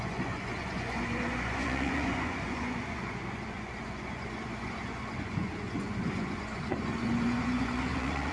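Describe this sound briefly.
Heavy diesel engine running steadily.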